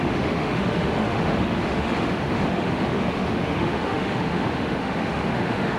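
Steady engine and road noise of a car driving along a highway, heard from inside the cabin.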